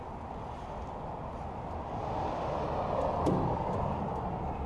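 A road vehicle passing by, swelling to its loudest about three and a half seconds in and then fading, over a steady low rumble.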